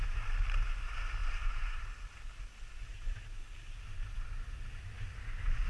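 Wind buffeting an action camera's microphone as it moves down a ski slope, with a steady low rumble, over the hiss of skis sliding on snow. The hiss dies down in the middle and comes back near the end.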